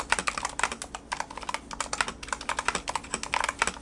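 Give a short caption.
Typing on a Dustsilver D66 65% mechanical keyboard with Gateron Brown tactile switches.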